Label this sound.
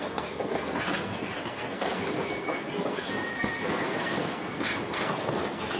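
steam train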